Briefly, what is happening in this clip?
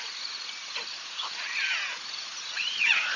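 White stork chicks begging for food: a steady stream of short, squeaky rising-and-falling cries.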